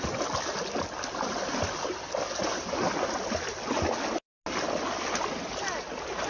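Feet wading and splashing through shallow river water, an irregular run of sloshes and splashes with each step. The sound cuts out for a moment about halfway through.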